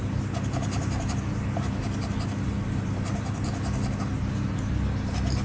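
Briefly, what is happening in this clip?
Scratch-off lottery ticket being scratched, a quick steady rasping of short strokes rubbing off the latex coating to reveal the symbols underneath.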